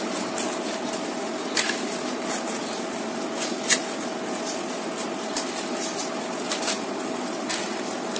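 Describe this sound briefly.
Fresh jackfruit leaves being handled and pinned together with coconut-leaf midrib skewers: soft leaf rustling with a few sharp clicks.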